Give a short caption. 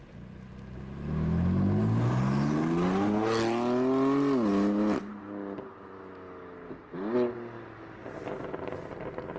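BMW M4 F82's twin-turbo inline-six accelerating hard in several separate runs. The engine pitch climbs and drops back at each upshift.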